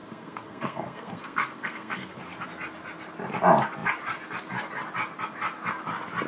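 Two black Labradors play-fighting: quick breathing and mouthing sounds from about half a second in, with one short loud dog sound about three and a half seconds in.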